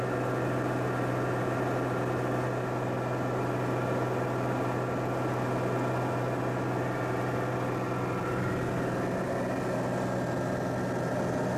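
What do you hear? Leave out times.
Piper Malibu Mirage's turbocharged six-cylinder Lycoming engine and propeller droning steadily in high-altitude cruise at 2500 RPM, heard inside the cabin.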